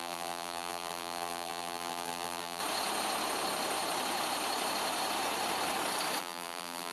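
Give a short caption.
Diesel engine of a 2005 Sterling L8500 single-axle dump truck running steadily.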